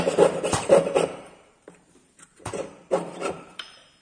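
Jeweller's piercing saw cutting through a 16k gold ring held against a wooden bench pin: rapid rasping strokes of the fine blade. There are two runs of strokes, the first over about the first second and a half and the second near the end, with a pause of about a second between them.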